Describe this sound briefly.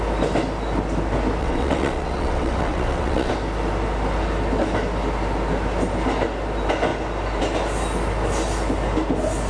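KiHa 220 single-car diesel railcar running along the track, heard from the driver's cab: a steady diesel engine drone over wheel-on-rail noise.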